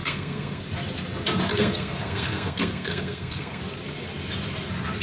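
Steady hiss of water with a few light clicks and knocks; the sound cuts out briefly near the end.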